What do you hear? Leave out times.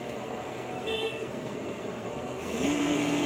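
JCB excavator's diesel engine and hydraulics running steadily.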